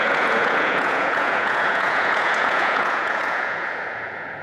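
Spectators applauding, the clapping dying away near the end.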